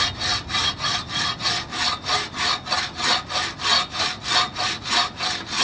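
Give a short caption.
TrailBlazer 24-inch takedown buck saw cutting through a log about 10 inches thick, the blade rasping through the wood in a quick, even rhythm of strokes.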